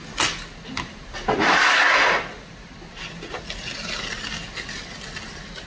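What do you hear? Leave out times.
Yellow masking tape being peeled off the painted edges of a sketchbook page.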